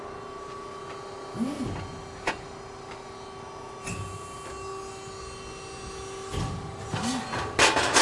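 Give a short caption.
Hydraulic CNC press brake bending an 11-gauge stainless steel channel: a steady hum from the running hydraulic pump, with several loud bursts of noise as the ram cycles through the bends and the sheet is worked against the back gauge, and a few short rising-and-falling hums in between.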